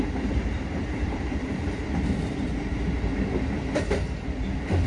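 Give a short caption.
Kotoden 1200-series electric train running at speed, heard from inside the cab: steady rolling rumble, with a few sharp clacks of the wheels over rail joints at irregular intervals.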